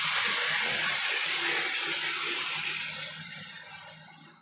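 OO-gauge model locomotive and its train running past close by: a rushing rattle of wheels on track over a low motor hum. It swells as the engine passes and fades away near the end.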